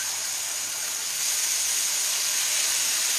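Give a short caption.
Pea cream hitting a hot pan of crisp-fried guanciale and its rendered fat, sizzling steadily.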